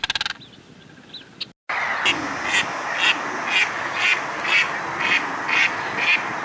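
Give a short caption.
Three bird recordings in turn. First a domestic hen calling in two runs of short, rapid pitched notes with a brief gap between them.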